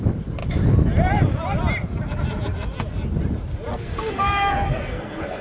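Wind rumbling on the microphone, with distant shouts from people at a football pitch; one long, held shout comes about four seconds in.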